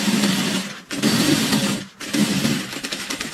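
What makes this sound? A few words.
sewing machine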